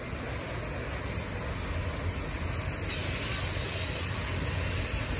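Freight cars of a Norfolk Southern manifest train rolling past close by: a steady low rumble of steel wheels on rail. A faint high whine joins about halfway through.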